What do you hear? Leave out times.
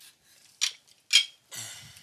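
Close-up eating noises picked up by a headset microphone.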